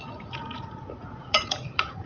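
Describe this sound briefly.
Close-up eating sounds.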